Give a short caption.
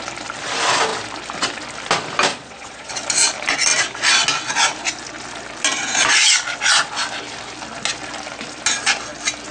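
Tofu sizzling steadily in a stainless steel skillet.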